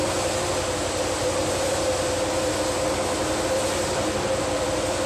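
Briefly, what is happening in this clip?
Large electric blower fan that keeps an inflatable air-race pylon inflated, running with a steady rush of air over a constant motor hum.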